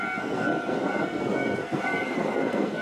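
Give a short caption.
Japanese level-crossing warning bell ringing steadily with rapid repeating tones, while a former Nankai electric train rumbles in and slows into the station.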